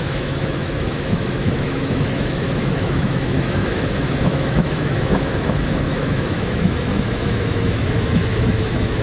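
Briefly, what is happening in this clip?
Two passenger trains running side by side on parallel tracks: a steady rumble of coach wheels on the rails with clickety-clack.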